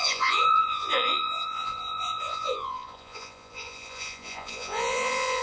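A young child's voice in two long, high-pitched drawn-out calls: one held for about two and a half seconds starting about half a second in, and a shorter one near the end, with a wailing, crying-like quality.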